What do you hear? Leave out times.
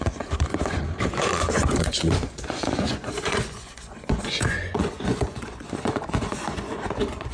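Cardboard packaging being opened by hand: box flaps prised up and pulled open.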